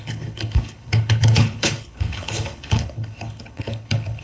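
Irregular light clicks and taps of a TV power adapter's circuit board being handled and pressed into its plastic case, over a low steady hum.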